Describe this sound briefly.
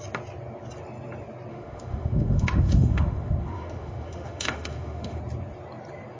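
Eating by hand from a plate: a few sharp clinks of fingers and food against the plate, over a steady low hum.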